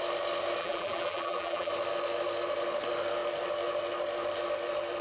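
Small electric motor of a lure-drying wheel running, a steady even hum, as the wheel turns the freshly epoxied lures.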